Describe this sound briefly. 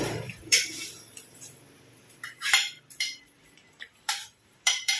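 Spoons clinking against ceramic bowls and plates while people eat.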